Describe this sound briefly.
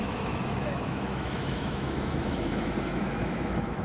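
Road traffic noise.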